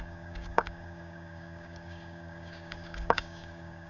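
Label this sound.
clicks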